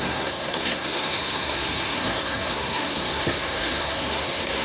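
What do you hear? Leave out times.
Vacuum cleaner running steadily, with a few sharp clicks and ticks through the run.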